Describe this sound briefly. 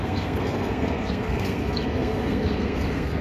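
Outdoor waterfront ambience: a steady rush of wind and choppy river water lapping, with faint distant voices.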